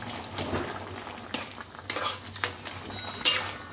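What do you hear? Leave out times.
Steel spatula scraping and clinking against a metal kadai as a simmering curry is stirred: a string of irregular clinks.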